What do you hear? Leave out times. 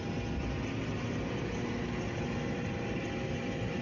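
Hyd-Mech H16A horizontal band saw running steadily, its hydraulic unit and drive motor humming as the hydraulic shuttle vise travels back to feed the next piece of stock.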